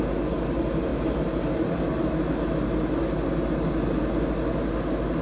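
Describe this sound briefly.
Steady mechanical hum, an even droning noise with faint pitched tones that does not change, with a few faint ticks.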